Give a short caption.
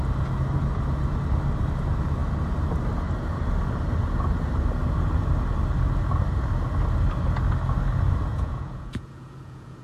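Road noise heard from inside a moving passenger van: a steady low rumble of engine and tyres, with a few brief clicks and knocks.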